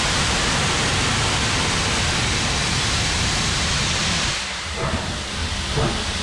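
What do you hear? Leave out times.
Steam locomotive 3801 hissing steadily as steam vents around its front end.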